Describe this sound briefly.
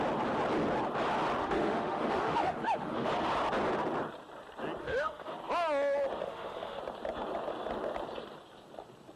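Loud din of a mounted attack: many galloping horses and yelling riders, with shots.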